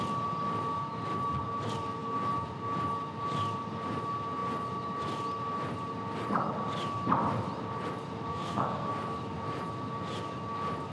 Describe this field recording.
gale, wind, wind-turbine, creaks, bangs